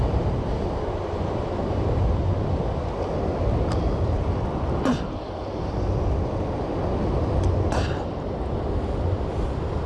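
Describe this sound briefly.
Steady rush and rumble of churning water released through a dam's generators, with wind on the microphone.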